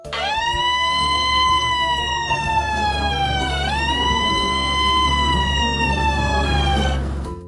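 Ambulance siren wailing in two slow rise-and-fall sweeps over a low steady rumble, cutting off about 7 seconds in.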